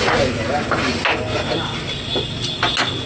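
Sharp click of a carrom striker knocking into the wooden carrom men on the board, about a second in, with a few fainter clicks of pieces and striker around it.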